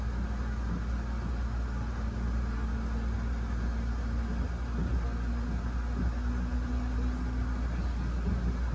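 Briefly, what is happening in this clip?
ABB N5 rail car in motion.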